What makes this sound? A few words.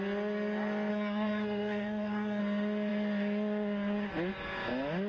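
motorcycle engine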